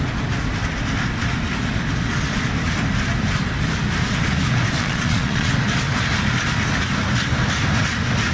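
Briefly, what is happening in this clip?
Freight wagons loaded with ballast rolling past, their wheels clattering steadily over the rail joints, slowly growing louder.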